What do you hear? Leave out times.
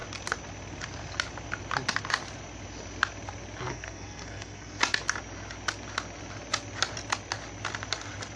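Scissors cutting through the stiff plastic blister of a Hot Wheels card, making irregular sharp clicks and snaps of plastic and cardboard.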